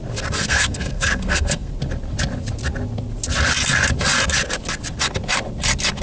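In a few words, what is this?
paper yarn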